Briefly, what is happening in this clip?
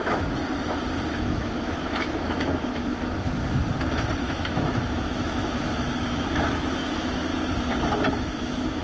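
Diesel tracked excavators and an articulated dump truck working.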